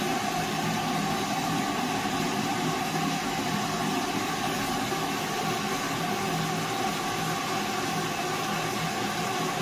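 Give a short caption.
Electric coffee roaster running after the roast has finished: a steady motor-and-fan hum with two held tones over a hiss.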